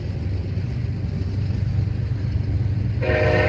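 Double-stack intermodal well cars of a freight train rolling past at a restricted 15 mph, a steady low rumble of wheels on rail. About two and a half seconds in, a train horn sounds and holds.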